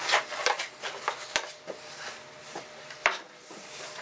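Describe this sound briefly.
Hard 3D-printed plastic armour pieces knocking, clicking and rubbing against each other as they are handled and fitted onto the body, in an irregular series of light clatters.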